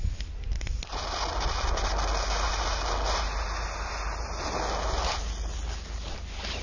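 Butane jet-torch lighter clicking alight about a second in and hissing steadily for about four seconds while it lights a firecracker fuse, then stopping; a faint rumble of wind on the microphone beneath.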